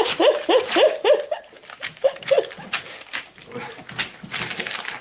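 Boston terrier giving a rapid run of short, rising squeaky cries, about four a second, for the first second and a half, with two more about two seconds in. After that comes paper crinkling and rustling as the dog mouths and tugs at a glossy brochure.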